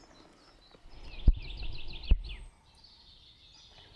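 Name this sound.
footsteps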